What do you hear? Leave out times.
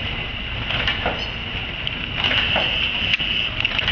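MQD 18 II tea bag packing machine running.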